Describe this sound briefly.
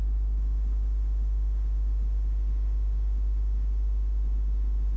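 Steady low electrical mains hum with a ladder of fainter higher overtones.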